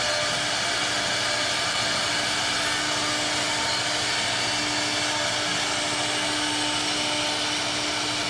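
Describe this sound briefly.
CNC router spindle routing grooves into a solid-wood door panel: a steady machine whine over the noise of the cutting bit.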